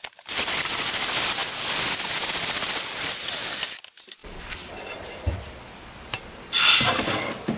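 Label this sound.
angle grinder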